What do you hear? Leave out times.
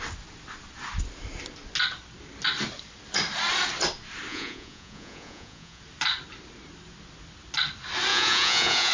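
Scattered clicks and knocks as a LEGO Mindstorms EV3 robot is handled and started.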